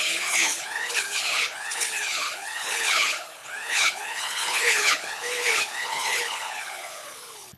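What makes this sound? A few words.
power planer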